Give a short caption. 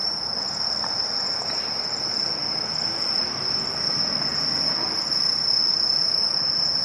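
Crickets trilling in one steady, unbroken high-pitched tone, over a low hum of distant city traffic that swells a little now and then.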